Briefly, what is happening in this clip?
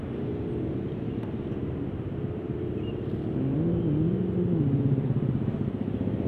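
Diesel locomotive engine running with a steady low rumble as it moves slowly away along station tracks.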